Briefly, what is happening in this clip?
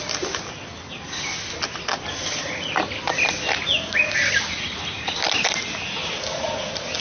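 A squirrel gnawing and crunching hard toast.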